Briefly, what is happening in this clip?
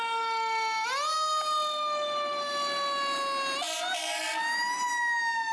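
Siren of a 2012 KME fire engine responding to a call.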